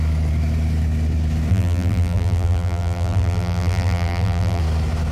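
Snowcat's diesel engine running steadily at a low, even hum as it tows a line of skiers uphill on a rope.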